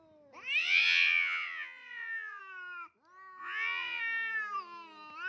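Domestic cats yowling at each other in a territorial standoff: three long, wavering caterwauls, the first the loudest and the last short, rising then falling.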